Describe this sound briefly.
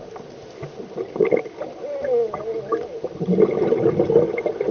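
Scuba diving heard underwater: a muffled, gurgling rumble from the diver's regulator and water around the camera.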